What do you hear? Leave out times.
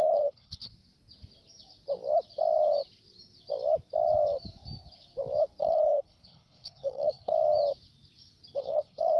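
Spotted dove cooing.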